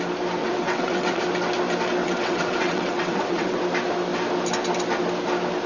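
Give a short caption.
Treadle sewing machine stitching fabric, running steadily with a fast, even ticking of the needle mechanism over a low hum. It is driven by a treadle belt made from 3/16 nylon clothesline.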